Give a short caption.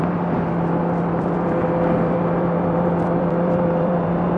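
Honda CBR650R inline-four engine holding a steady note at cruising speed, under a constant rush of wind and road noise.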